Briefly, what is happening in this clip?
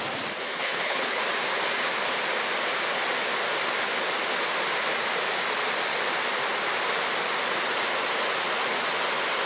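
Steady rush of a mountain stream cascading through a narrow rock gorge.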